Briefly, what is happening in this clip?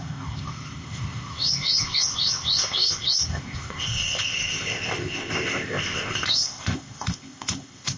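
A songbird chirping in two short runs of quick, falling chirps.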